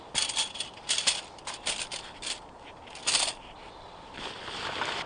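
Thin bag rustling and crinkling while it is handled and something is pulled out of it. The sound comes in several short bursts, with softer rustling near the end.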